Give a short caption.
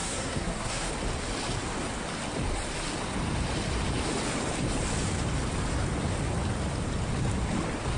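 Rushing whitewater of a creek rapid.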